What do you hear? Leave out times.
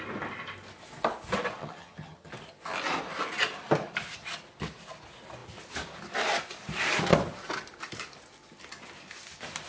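Corrugated cardboard boxes scraping and rubbing against each other as an inner box is pulled out of a shipping box, with several sharp knocks of cardboard on cardboard and on the table.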